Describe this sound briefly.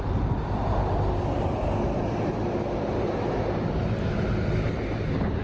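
Steady wind rush buffeting the microphone of a moving Honda Vision 50 moped scooter, with the scooter's small engine and road noise beneath.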